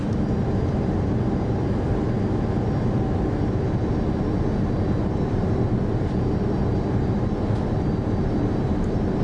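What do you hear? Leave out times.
Airbus A330-300 cabin noise on descent into landing: a steady rush of airflow and engine noise with a low rumble.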